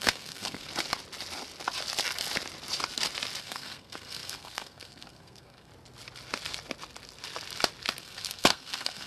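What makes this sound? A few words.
bubble wrap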